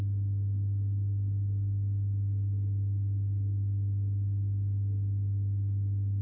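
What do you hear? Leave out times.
Steady, loud, deep electrical hum with a few fainter overtones, picked up through the water of a fish tank; it comes from the tank's running pump and aeration equipment and does not change.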